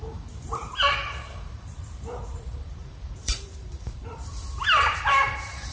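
Petits bassets griffons vendéens giving tongue on a rabbit in the brush: a bout of high yelping bays about a second in and again near the end, with fainter barks between. A single sharp click midway is the loudest sound.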